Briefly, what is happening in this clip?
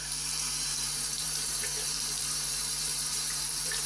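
Chrome turn-type hot water pillar tap on a bathroom basin turned on.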